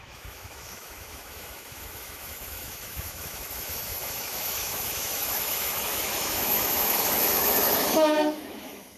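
A 48 class Alco-designed diesel-electric locomotive running light (no train) as it approaches: engine rumble and wheel noise growing steadily louder, then one short horn toot about eight seconds in, after which the sound fades out quickly.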